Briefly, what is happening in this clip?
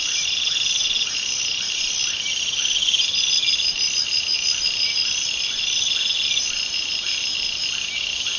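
Night insects such as crickets chirping in steady repeating trills and pulses.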